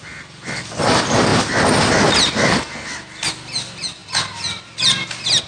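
Harsh animal calls: a loud, rapid run of rasping cries for about two seconds starting half a second in, followed by scattered shorter calls.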